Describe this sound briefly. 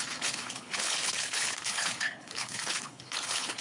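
Aluminium foil crinkling and crackling without pause as it is folded, pressed and crimped by hand into a closed parcel over a metal tray.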